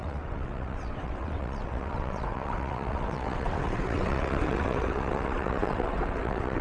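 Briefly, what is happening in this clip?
Downtown street traffic: cars driving by over a steady low rumble.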